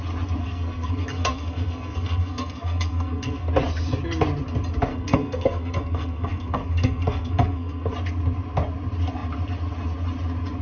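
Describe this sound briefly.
A spatula scraping and tapping against a small saucepan of eggs cooking on an electric hob, over a steady low hum.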